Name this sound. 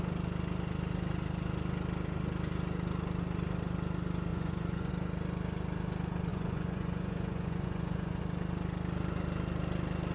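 boat engine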